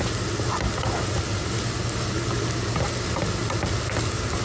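Fried rice sizzling in a hot pan as it is stirred with a spatula, with a few sharp clicks of the spatula striking the pan.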